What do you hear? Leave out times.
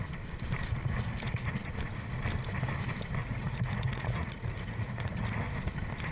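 Mountain bike ridden over a rough dirt trail: a steady dull rumble from the tyres and the ride, with sharp knocks and rattles now and then as the bike hits roots and rocks.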